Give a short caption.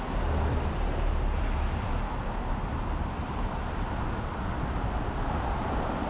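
Wind rushing over a bicycle-mounted action camera's microphone while riding through city traffic, with engine and tyre noise from surrounding cars, vans and buses. A few brief high-pitched squeals come and go.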